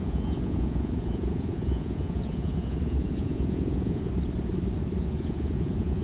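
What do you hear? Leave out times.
Steady low rumbling noise with no distinct events, and a faint high whine above it.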